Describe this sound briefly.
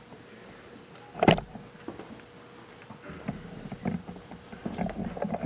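A small group of people greeting one another at close range.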